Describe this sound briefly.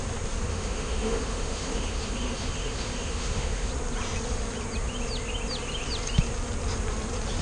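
A honey bee swarm buzzing steadily, heard close up at the clustered swarm on a peach limb.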